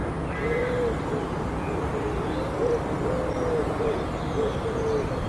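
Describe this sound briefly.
A pigeon cooing in the background.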